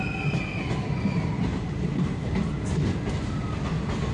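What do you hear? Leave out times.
Passenger express train running, heard from an open coach doorway.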